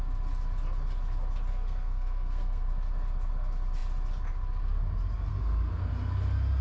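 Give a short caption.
Dennis Trident double-decker bus engine running steadily while the bus is under way, heard from inside on the upper deck, with a few light rattles.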